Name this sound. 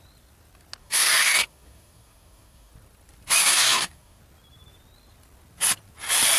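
drill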